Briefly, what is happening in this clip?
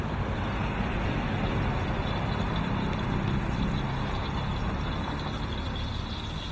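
Gas wok burner running steadily under a carbon-steel wok as cooking oil is poured in.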